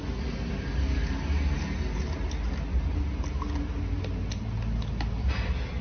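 A steady low rumble, with scattered small clicks as fingers tear apart a grilled chicken leg and pick up papaya salad.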